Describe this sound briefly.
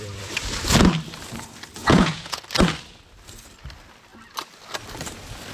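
Shotgun blasts as the hunters shoot at geese.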